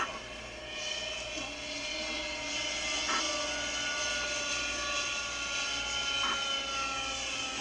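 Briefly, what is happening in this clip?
Kyosho Caliber 60 RC helicopter in flight: its O.S. .61 two-stroke glow engine and rotors run steadily.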